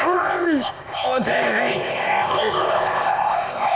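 Several men's voices shouting over one another with no clear words: players' and touchline calls during open rugby play.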